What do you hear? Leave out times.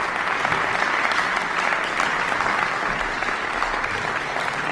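Audience applauding.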